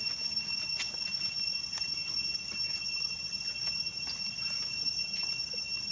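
Steady high-pitched drone of cicadas in the trees, one unbroken tone with a higher overtone. A few faint clicks sound over it, the sharpest about a second in.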